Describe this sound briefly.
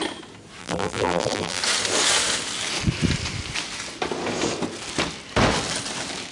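A French-door refrigerator being opened and shut.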